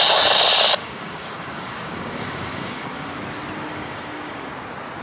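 A scanner radio transmission, tinny and loud, cuts off abruptly about a second in. Faint outdoor background noise follows, with a faint low hum in the middle.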